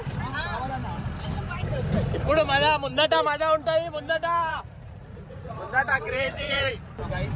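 A jeep's engine and tyres rumbling steadily as it drives over a rough, rocky dirt track, with people's voices calling out loudly over it twice, in the middle and near the end.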